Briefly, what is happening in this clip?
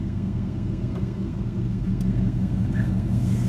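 Steady low machine hum and rumble with a slight regular pulse, like an engine or compressor running.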